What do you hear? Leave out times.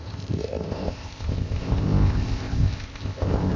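Mountain bike descending a dry dirt trail: tyres rumbling over the ground and the bike clicking and rattling, with wind buffeting the microphone.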